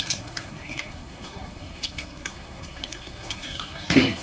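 Small, wet clicking and squishing as fingers pick apart a piece of fried fish, then a short, louder mouth sound about three and a half seconds in as a piece is put into the mouth.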